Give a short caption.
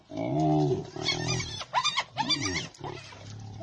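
Spotted hyenas calling as a group.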